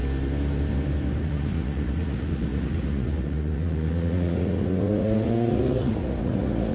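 Motorcycle engine under acceleration: the revs hold steady, then climb through the second half, dip sharply at an upshift about five and a half seconds in and pull on again, over rushing wind noise.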